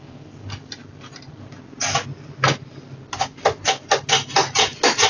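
Peeled raw potato being sliced on a mandoline slicer: after a quiet start, a couple of single strokes about two seconds in, then a quick steady run of short slicing strokes, about five a second.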